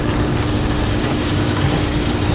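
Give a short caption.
Bengal cat eating dry kibble from a gravity feeder bowl, faint crunching with a few small ticks over a steady hiss and low hum.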